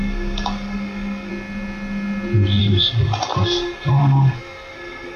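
A man's drawn-out hum of hesitation, then a couple of short murmured sounds, while computer clicks come about half a second in and again around three seconds in. A faint steady electrical whine lies underneath.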